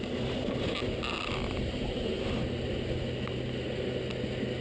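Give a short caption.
Small boat's motor running steadily with a low hum, muffled by a waterproof camera case.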